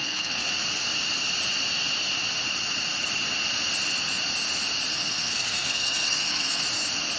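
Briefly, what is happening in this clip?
F-15C Eagle fighters' twin turbofan engines running steadily on the ground: a constant jet noise with a high whine held at two steady pitches.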